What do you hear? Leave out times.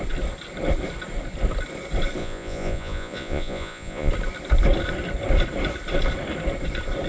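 Footsteps of a hiker walking along a trail, a run of uneven thuds, with wind and handling noise rumbling on the microphone.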